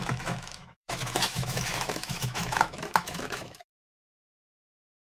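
Trading card pack wrapper crinkling and cards being handled, a crackly rustle full of small clicks in two stretches, the second of about three seconds, stopping abruptly.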